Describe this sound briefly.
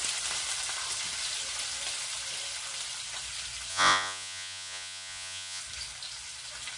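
Chopped onions and green chillies sizzling in hot oil in a stainless steel frying pan, a steady frying hiss.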